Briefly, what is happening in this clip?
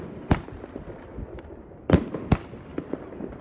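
A Piromax Fireball PXB2203 consumer firework battery (16 shots, 30 mm) firing its shots in sequence.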